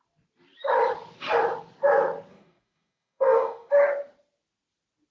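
A dog barking five times: three barks in quick succession, a short pause, then two more.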